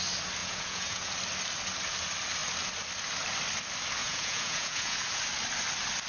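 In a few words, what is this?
floodwater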